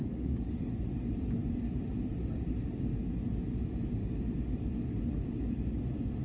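Steady low rumble of an airliner cabin in flight: jet engine and airflow noise heard from inside the cabin during the descent to land.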